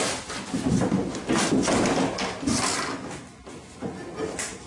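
Handling noises from working at a road bike's rear wheel: rustling with several sharp knocks and clatters, the loudest about two seconds in, as the wheel is tugged at to get it out of the frame.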